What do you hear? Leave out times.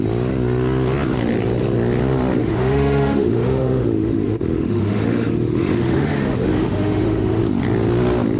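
Pit bike's single-cylinder four-stroke engine running close up while riding a dirt trail, its pitch rising and falling continuously as the rider works the throttle.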